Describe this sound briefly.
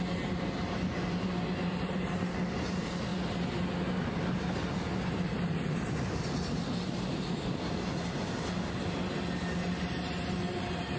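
BNSF double-stack intermodal freight train rolling past, a loud, steady rumble and clatter of wheels on rail.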